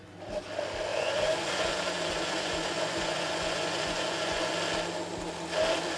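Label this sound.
blender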